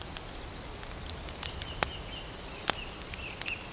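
Small wood fire burning in a twig stove, crackling with sharp, irregular pops.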